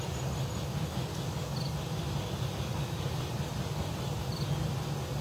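Outdoor background noise in woodland: a steady low rumble with an even hiss above it. Three faint, short, high chirps come through, near the start, about one and a half seconds in, and about four and a half seconds in.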